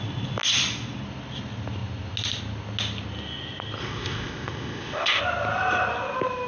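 Plastic soda bottle's screw cap twisted open: a short, sharp hiss of escaping gas about half a second in, then a few light clicks and knocks from the cap and bottle being handled.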